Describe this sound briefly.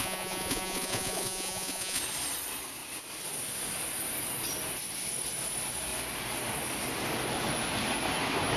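Empty autorack freight cars rolling past close by: a steady rumble and rattle of steel wheels on rail, with thin, high-pitched wheel squeal over it and a few brief dips in the noise.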